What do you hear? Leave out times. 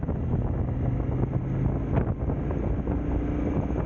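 Twin-cylinder KTM motorcycle engine running on the move, its note shifting up and down a few times with the throttle, with wind noise on the microphone.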